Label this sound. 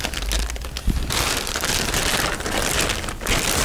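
plastic bag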